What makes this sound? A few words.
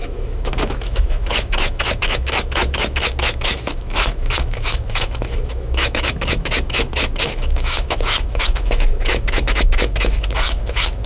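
nail file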